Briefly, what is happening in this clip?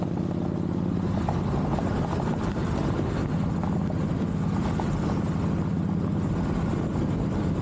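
Vehicle engines running steadily at cruising speed, a low engine drone that holds a fairly even pitch over a rushing road noise.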